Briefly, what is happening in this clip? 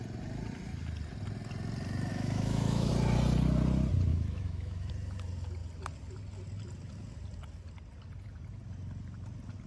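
A dog lapping milk from a plastic bowl, with quick soft wet clicks.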